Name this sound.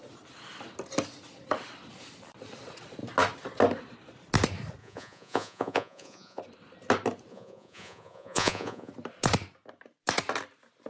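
nail gun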